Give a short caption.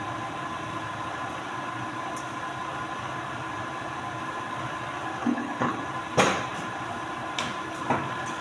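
Polar 115 paper guillotine cutter running with a steady machine hum, with a few sharp knocks and thuds as stacks of paper are handled and cut on its table.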